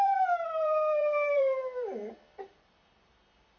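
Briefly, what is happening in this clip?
Dog howling while shut in a crate.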